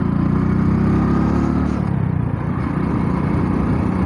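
Hero Splendor Plus's single-cylinder four-stroke engine running steadily at road speed under the rider, with an even rush of wind and road noise.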